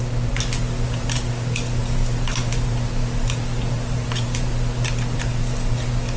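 Light, irregular clicks of a flathead screwdriver tip in a screw on the metal side plate of an Abu Garcia Ambassadeur 6500CL baitcasting reel, as the screw is snugged down a quarter turn. Underneath runs a steady low hum.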